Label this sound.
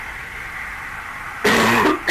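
throat clearing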